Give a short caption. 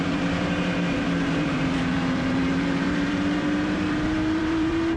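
Race car engine running hard at high revs on a dirt oval.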